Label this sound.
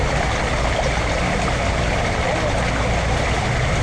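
river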